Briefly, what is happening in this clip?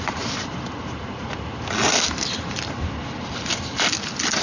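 Steady low rumble of the 2018 Toyota Auris heard from inside the cabin.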